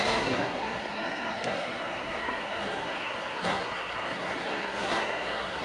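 Steady rumble and hiss of a Bombardier MR-90 electric commuter train car running at speed, heard from inside the passenger car, with a few sharper knocks from the wheels on the track: one at the start and two more near the end.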